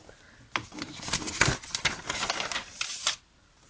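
Pages of a glossy paper magazine rustling and crinkling as they are turned by hand: a run of short rustles starting just under a second in and stopping near the end.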